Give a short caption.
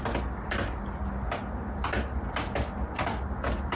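Eurasian collared doves pecking seed off a hard windowsill.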